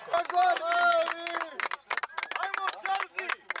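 People's voices talking near the microphone, mixed with many irregular sharp clicks or knocks.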